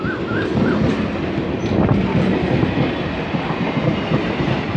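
Electric multiple-unit local train running fast past the platform, a loud rushing rumble with a rapid clatter of wheels over rail joints. It grows louder over the first two seconds as the coaches come close.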